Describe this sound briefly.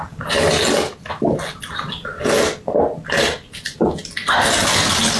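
Close-up mouth sounds of slurping and sucking on orange frozen juice ice, in short separate slurps.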